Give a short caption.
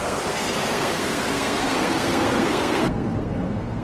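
Jet aircraft launching from an aircraft carrier deck.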